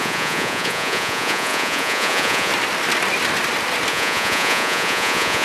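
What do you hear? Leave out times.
Heavy rain falling steadily on a roof and the surrounding trees.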